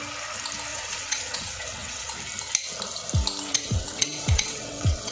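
Hot ghee with whole spices sizzling and crackling as brown onion paste is scraped into the pot with a spatula. About three seconds in, a low thump starts repeating about twice a second.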